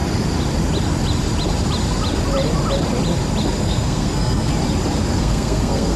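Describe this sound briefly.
Outdoor background with a steady low rumble.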